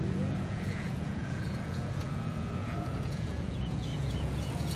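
A steady low engine hum runs throughout, under faint street background noise.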